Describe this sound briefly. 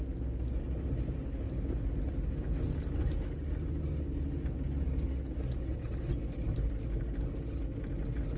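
Hyundai Terracan's engine running steadily as it drives along a rough grass track, heard from inside the cabin as a low drone.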